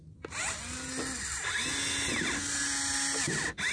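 Small electric motors of an RC Volvo excavator whining as the boom and bucket move, the pitch rising and falling as each motion starts and stops. It starts just after a short silence and cuts out briefly near the end before another whine.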